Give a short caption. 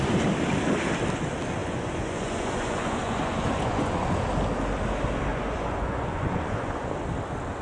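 Wind buffeting the microphone over the fading rumble of a departing freight train.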